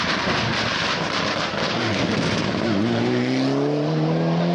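Mitsubishi Lancer Evolution rally car's turbocharged four-cylinder engine through a hairpin: a rapid string of crackling pops and bangs off the throttle. Then the engine note dips and climbs steadily as it accelerates away.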